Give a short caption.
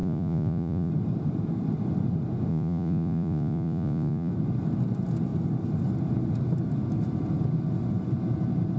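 Steady cabin drone of a Boeing 777-300ER climbing after takeoff: its GE90-115B turbofans and the rushing airflow, heard from inside the cabin as a deep, even rumble.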